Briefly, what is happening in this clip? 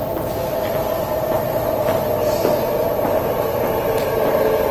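BART train arriving through the subway tunnel and pulling into the platform.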